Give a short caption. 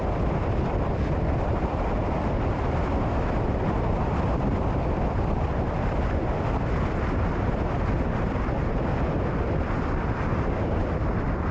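Steady road and wind noise from a car driving in traffic, an even rumble with no distinct events.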